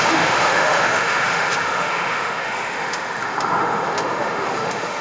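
Motor-vehicle noise, a steady rush that gradually fades, with a few faint ticks.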